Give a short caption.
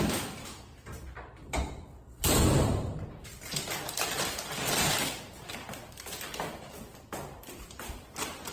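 Plastic-wrapped package being handled and dragged: crinkling plastic bag rustling.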